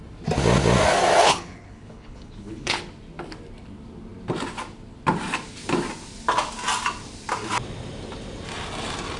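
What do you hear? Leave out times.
Steel trowel scraping and spreading sealing adhesive on a waterproofing membrane.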